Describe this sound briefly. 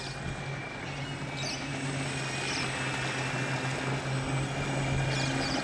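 Radio-controlled model boat's motor running steadily at speed with a thin high whine over the hiss of its hull through the water, growing gradually louder as it comes closer. A few faint bird chirps sound above it.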